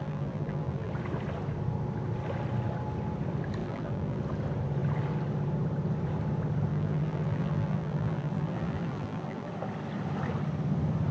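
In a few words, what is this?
diesel locomotive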